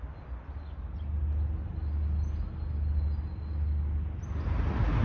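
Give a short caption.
Outdoor roadside ambience: a low rumble of wind on the microphone and traffic.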